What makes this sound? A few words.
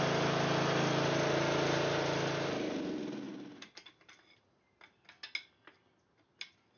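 lawn mower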